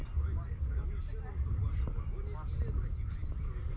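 Inside a passenger coach of a moving train: a steady low rumble of the running gear on the track, with indistinct voices talking over it.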